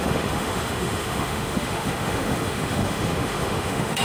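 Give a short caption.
Steady rush of river water over shallow rapids, mixed with wind on the microphone.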